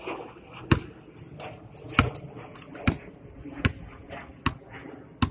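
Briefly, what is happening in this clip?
A basketball bouncing on street pavement as it is dribbled.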